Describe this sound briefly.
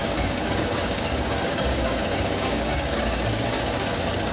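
Vintage International Harvester crawler tractor's engine running steadily with a low, even rumble.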